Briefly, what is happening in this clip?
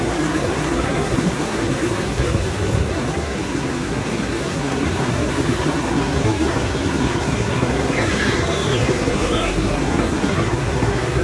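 Steady noise of rain and wet-road tyre noise heard inside a moving car's cabin, with a low engine hum underneath.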